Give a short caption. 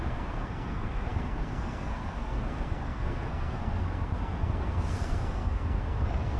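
City street traffic noise: cars running past steadily.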